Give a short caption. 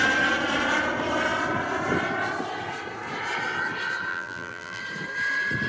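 Kingtech K80F turbine of a radio-controlled model jet in flight: a steady high-pitched whine over a rushing hiss.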